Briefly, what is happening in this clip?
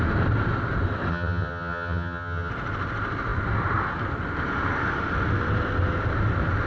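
Suzuki Bandit motorcycle cruising on the open highway: steady engine drone and tyre noise buried in heavy wind buffeting on the rider's camera microphone.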